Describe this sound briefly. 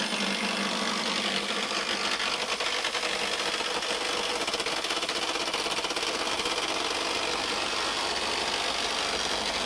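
A cordless reciprocating saw cutting through the sheet-steel side panel of a VW T5 van to open a window aperture.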